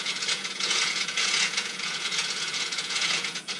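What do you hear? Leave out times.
A 50-year-old Meccano E15R electric motor driving the crane's gearing.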